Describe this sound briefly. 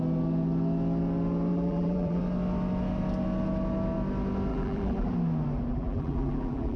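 Race car engine heard from inside the cockpit, pulling up through the gears with the pitch climbing and stepping at each shift.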